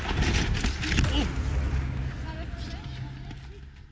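Indistinct voices over a steady low rumble of outdoor race-course sound, gradually fading out toward the end.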